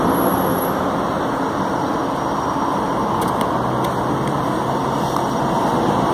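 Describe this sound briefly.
Steady rumble of road traffic, with a faint low engine hum beneath it.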